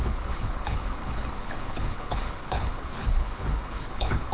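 A metal fork clinking and scraping against a glass mixing bowl while stirring a buttery crust mixture, in a few light, irregular ticks.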